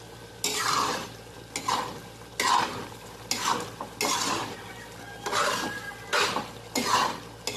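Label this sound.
ladle stirring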